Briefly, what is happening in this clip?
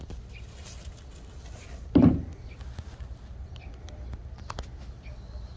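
A cat lands on a wooden deck after jumping down from a pergola.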